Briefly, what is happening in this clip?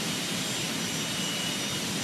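Steady, loud roar of an open-hearth steelmaking furnace shop in operation, with a thin high whine and a low hum running through it.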